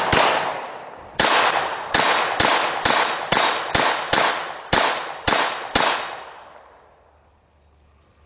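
Pistol fire from a CZ 75 handgun. Two shots, a pause of about a second, then about a dozen quick shots at two to three a second. Each shot rings out briefly, and the last one fades away.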